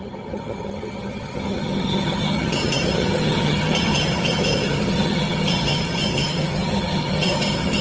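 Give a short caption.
Pendolino electric express train passing at speed.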